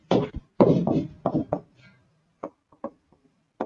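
Stylus writing on an interactive display board: a few soft scrapes, then faint irregular taps and clicks as letters are written.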